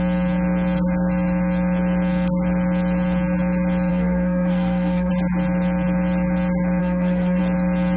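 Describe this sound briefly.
Steady electrical hum: one constant low tone with a ladder of fainter higher tones above it, unchanging throughout.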